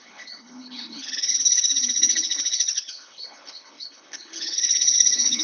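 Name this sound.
guira cuckoo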